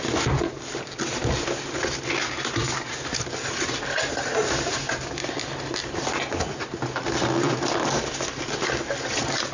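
Cardboard packaging being opened and handled: flaps rustling and scraping and inner cardboard boxes shifting, with scattered irregular taps and clicks.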